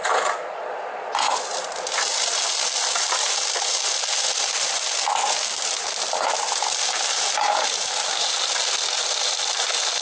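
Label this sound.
frying food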